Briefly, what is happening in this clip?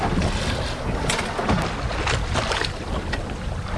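Wind buffeting the microphone over open sea, with choppy waves splashing and slapping against the side of a small boat.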